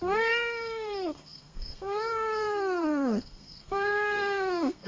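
Domestic cat meowing three times: long, drawn-out meows of about a second each, every one rising and then falling in pitch.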